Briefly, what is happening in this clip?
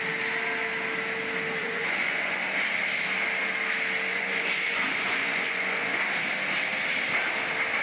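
Steady factory-floor machinery noise, a constant high hum with a lower tone that comes and goes, and no separate riveting strokes standing out.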